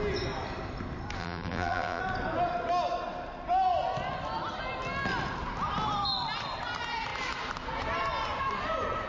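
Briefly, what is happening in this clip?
Basketball game on a hardwood gym floor: the ball bouncing as it is dribbled, sneakers squeaking, and players' and spectators' voices calling out, all echoing in the large hall.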